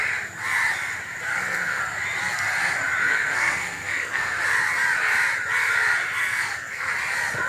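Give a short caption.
A continuous din of many birds calling at once, a dense chorus of cawing from a large flock in the mangroves.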